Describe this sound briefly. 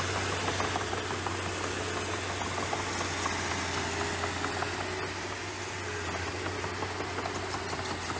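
Diesel engine of a small earthmoving machine running steadily, with a few sharp clicks.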